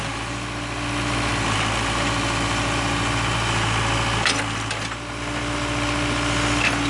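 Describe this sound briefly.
Case four-cylinder turbo diesel engine of a 1987 Case 580K backhoe running steadily while the backhoe boom and bucket are worked.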